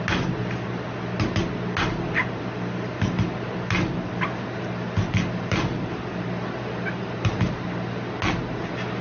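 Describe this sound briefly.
Cleaver chopping into the husk of a king coconut: about a dozen sharp chops at irregular intervals.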